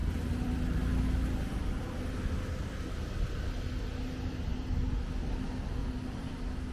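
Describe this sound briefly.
Street ambience on a narrow town street: a steady low rumble with an on-and-off hum, typical of vehicles passing or idling nearby.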